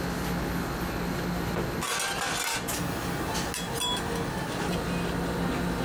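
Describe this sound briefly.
Metal ice cream scrapers clattering and clinking against each other and the steel cold plate.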